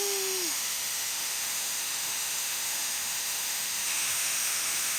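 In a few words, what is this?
waterfall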